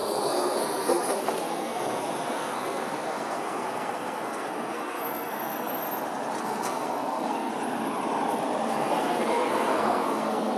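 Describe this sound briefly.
Steady rumble of street traffic.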